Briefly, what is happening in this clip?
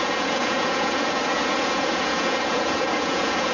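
Steady drone of a tour boat's engine under way, heard from on board, with an even rushing noise of wind and water.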